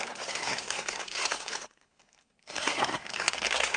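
Thin printed wrapper on a brick of Roma Plastilina oil-based modeling clay crinkling as hands handle and fold it back. The crinkling stops for under a second about halfway through, then starts again.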